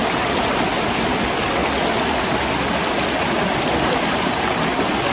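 River water flowing steadily, a constant rush of current.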